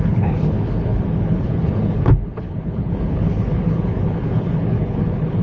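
Steady hum and rush inside a car's cabin as the car idles and creeps forward, with the air conditioning running, and a single sharp click about two seconds in.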